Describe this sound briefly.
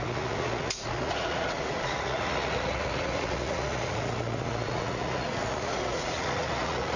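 Lorry's V8 diesel engine running steadily at motorway cruising speed, heard from a camera mounted outside the cab, under constant road and wind noise.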